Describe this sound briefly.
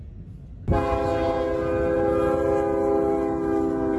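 Freight locomotive's multi-chime air horn.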